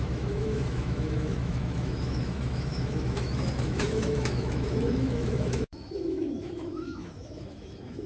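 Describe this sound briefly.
Domestic fancy pigeons cooing, a run of repeated low coos.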